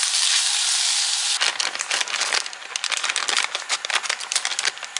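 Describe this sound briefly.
Ground meat frying with a steady sizzle in a small cast-iron skillet, pushed around with a wooden spoon.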